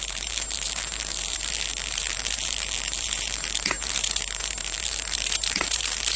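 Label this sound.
computer mouse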